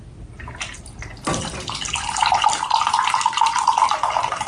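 A few faint clicks, then liquid poured from a thermos into a mug, starting about one and a half seconds in and splashing steadily until it stops at the end.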